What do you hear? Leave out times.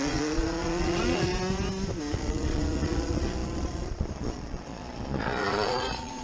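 Motorcycle engine accelerating.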